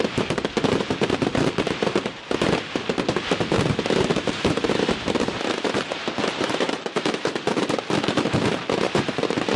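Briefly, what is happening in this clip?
Fireworks display: many aerial shells bursting in rapid, near-continuous succession.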